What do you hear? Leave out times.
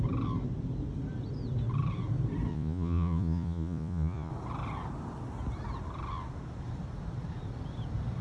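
A flock of large birds calling in flight overhead: many short, repeated calls overlapping one another throughout, over a steady low rumble.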